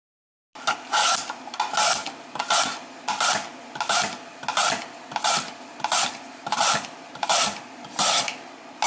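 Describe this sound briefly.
Raw sweet potato pushed over the blade of a mandoline slicer, each stroke shaving off a thin slice with a rasp.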